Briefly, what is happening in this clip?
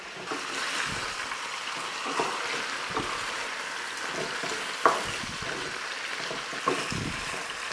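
Chicken pieces sizzling as they brown in hot olive oil in a pan, a steady hiss. Now and then wooden spoons knock against the pan as the pieces are turned.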